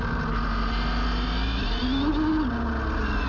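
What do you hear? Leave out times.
Onboard sound of an Arrma Limitless RC speed car driving fast on tarmac, dominated by steady wind rumble on the camera microphone and tyre noise.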